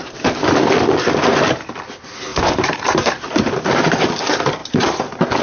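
Rigid clear-plastic clamshell packs of Googan Squad Scout jerkbaits being handled: irregular crinkling, crackling and clacking as they are taken out of a cardboard box and set down one after another.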